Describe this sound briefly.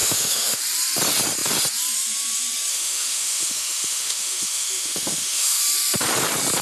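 Electric angle grinder cutting rusted sheet steel: a steady high whine while it spins free, broken several times by harsh grinding stretches as the wheel is pressed into the metal, the motor winding back up in pitch each time it is lifted off.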